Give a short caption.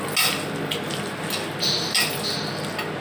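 Batter of shredded cabbage and onion being mixed by hand in a plastic bowl.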